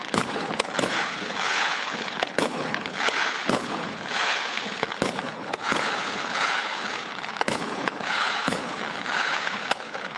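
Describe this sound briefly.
Fireworks display: aerial shells bursting with sharp bangs one after another.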